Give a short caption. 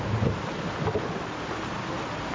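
Menzi Muck spider excavator's engine running with a steady hum.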